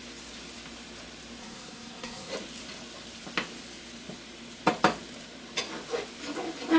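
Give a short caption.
Food sizzling in a frying pan, with occasional clicks and scrapes of a metal utensil against the pan.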